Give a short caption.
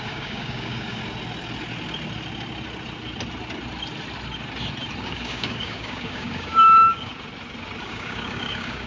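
Diesel engines of Komatsu mini excavators and Mitsubishi dump trucks running steadily.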